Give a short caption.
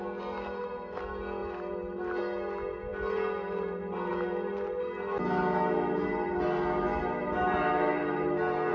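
Several bells ringing continuously, their sustained tones overlapping, with fresh strikes coming at a regular pace.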